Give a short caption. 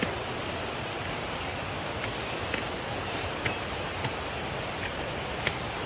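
Steady rush of flowing water, heard as an even hiss. Sharp footsteps on concrete steps stand out over it, often in pairs.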